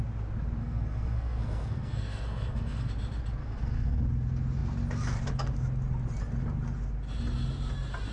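Off-road 4x4's engine running steadily, swelling slightly a little before the middle, with a few light knocks about halfway through and near the end.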